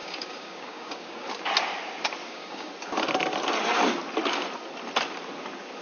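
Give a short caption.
Manual pallet jack being pushed over the dock plate and into a truck trailer.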